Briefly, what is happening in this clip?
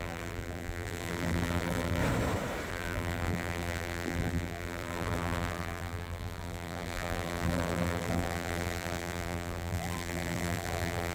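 Small waves breaking and washing up a sandy shore.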